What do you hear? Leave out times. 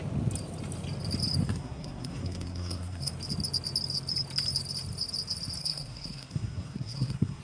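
Insects chirring.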